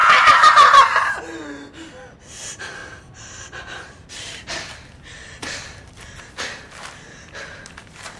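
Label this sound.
woman screaming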